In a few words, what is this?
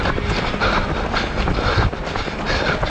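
footsteps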